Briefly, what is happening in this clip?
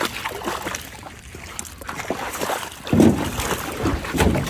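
Water sloshing and splashing as a hooked fish thrashes at the surface near the bank.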